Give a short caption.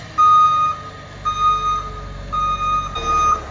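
Concrete mixer truck backing up.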